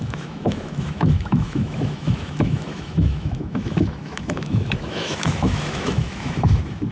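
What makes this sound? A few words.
water on hull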